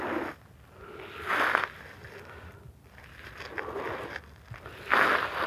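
A person low-crawling over dry, hard-packed dirt: clothing and ghillie suit scraping and rustling against the ground in four short pulls, each about a second long.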